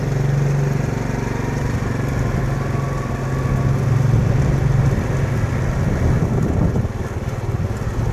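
Motorcycle engine running while riding along a lane, a little softer for the last couple of seconds.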